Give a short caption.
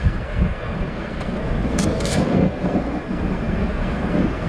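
Subaru XV driving slowly through long grass, heard from a camera mounted low on the car.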